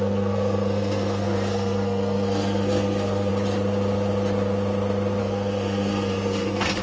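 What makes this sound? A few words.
pillar drill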